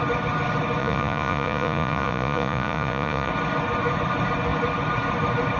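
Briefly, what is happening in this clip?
CNC lathe running steadily as a boring bar cuts the bore of a cast-aluminium K04 turbo compressor housing, a constant machine hum with several steady whining tones over cutting noise.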